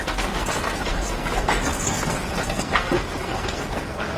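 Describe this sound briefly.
A wooden handcart rolling past, its wheels rumbling and clattering, with scattered sharp knocks.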